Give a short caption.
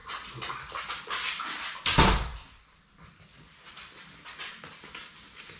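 Young Labrador retriever puppies whimpering and panting, with many small clicks and scuffles.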